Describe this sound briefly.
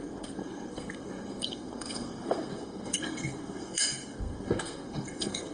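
A fork clinking now and then against a ceramic bowl, with chewing as he eats vegetables from it. The clinks are short and scattered.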